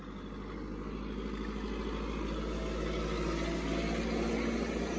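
Diesel tractor engines running hard under heavy pulling load in a tractor tug-of-war, growing steadily louder.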